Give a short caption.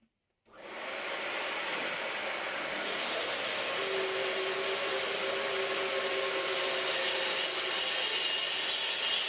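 Bandsaw with a narrow 6 mm blade running and ripping a small ash log in half.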